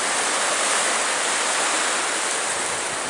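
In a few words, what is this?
ocean waves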